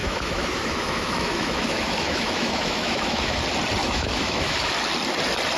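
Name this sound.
stream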